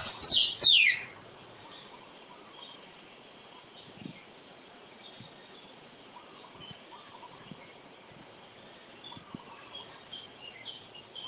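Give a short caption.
Squirrel calling.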